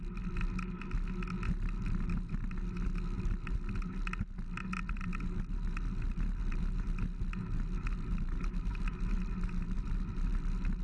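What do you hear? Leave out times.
Steady wind rumble and road noise on a handlebar-mounted camera on a moving bicycle.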